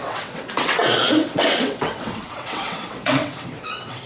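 About four short, sudden noises in a room over low background noise, the loudest about a second in and another near the end.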